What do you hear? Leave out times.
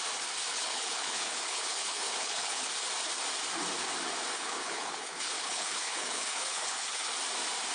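Steady rush of running water, with a few faint low soft thuds.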